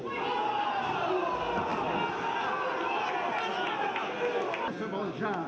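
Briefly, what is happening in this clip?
Football commentator's voice.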